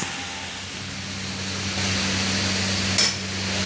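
Rain falling steadily on wet pavement over a steady low hum. Two sharp knocks come a little over three seconds in, about half a second apart.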